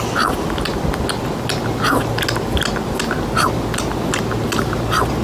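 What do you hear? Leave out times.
Pet parrot making its mimicked chomp and chewing noise.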